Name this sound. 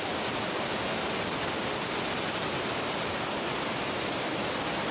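river rapids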